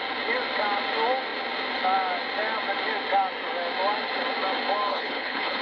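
A distant station's voice is coming through a CB radio's speaker over 11-metre skip. The voice is faint and half-buried in steady static hiss: a weak long-distance signal from Australia.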